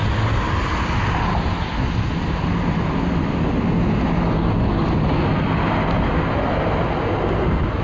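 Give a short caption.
Steady wind buffeting the microphone of a moving bicycle, mixed with the hiss of tyres on a rain-soaked street and passing traffic.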